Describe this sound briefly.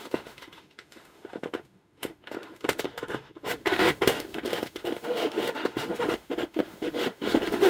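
Scratching and rubbing in several irregular spells, with small clicks, as the detached paper cone, cloth spider and voice-coil former of an 18-inch speaker are handled.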